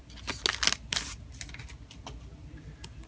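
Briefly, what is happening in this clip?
A stack of Pokémon trading cards being handled and sorted in the hand: irregular card-on-card slides and flicks with sharp little clicks.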